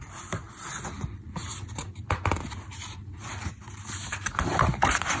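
Pages of a paperback book being handled and turned: paper rustling and scraping, with a few sharp clicks.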